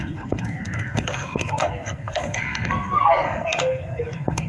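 Hands handling the white plastic casing of a TP-Link CPE220 outdoor Wi-Fi unit and its box: a few sharp plastic clicks with lighter taps and rustles between them.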